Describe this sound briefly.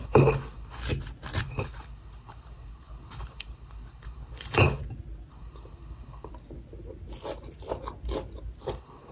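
Metal fork clinking and scraping against a ceramic salad bowl, with soft chewing of crunchy salad between the strikes.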